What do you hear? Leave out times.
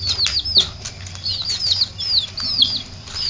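A crowd of baby chicks peeping nonstop.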